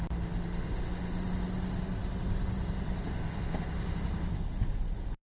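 Truck engine running with road noise, heard from inside the cab while driving: a steady low rumble that cuts off suddenly near the end.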